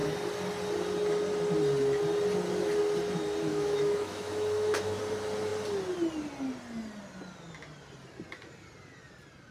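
Upright vacuum cleaner motor running steadily, then switched off with a click about halfway through; the motor winds down, its hum falling in pitch over about two seconds and fading out.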